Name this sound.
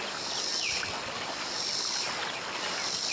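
insects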